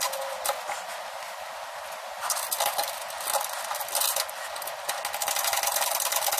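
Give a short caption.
Light metallic clicks and taps of bolts, nylock nuts and a steel caliper bracket being handled and the nuts threaded on by hand.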